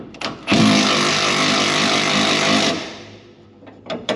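A cordless impact wrench runs on a suspension bolt for about two seconds, then winds down. A few light clicks of metal follow near the end.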